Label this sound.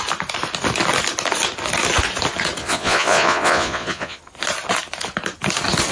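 paper bag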